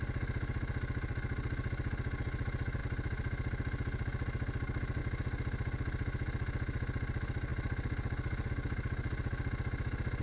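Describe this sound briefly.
Quad (ATV) engine idling at a steady speed, with no change in pitch.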